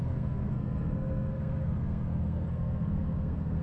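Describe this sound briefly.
Volvo FH 540 truck's 13-litre straight-six diesel running steadily at cruise, a constant low drone with road noise.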